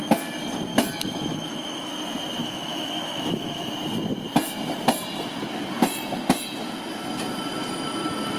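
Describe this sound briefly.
PKP Intercity passenger coaches rolling past along a platform: wheels click over the rail joints over a steady rumble, with a few thin high wheel squeals.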